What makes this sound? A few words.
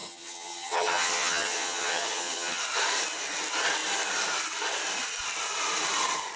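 arc welder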